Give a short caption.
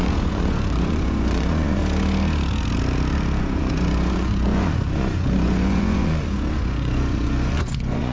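ATV engine running under way as the quad is ridden, its pitch rising and falling with the throttle.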